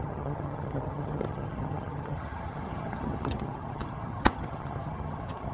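A tennis racket strikes the ball once, sharp and loud, about four seconds in, the near player's forehand return of serve. Fainter distant clicks of the ball being struck and bouncing come before it, over a steady low background rumble.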